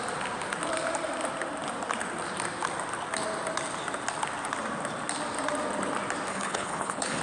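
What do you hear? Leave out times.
Table tennis balls clicking off paddles and tables at several tables at once: many sharp, irregular clicks, echoing in a large gym.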